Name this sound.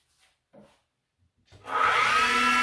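servo motor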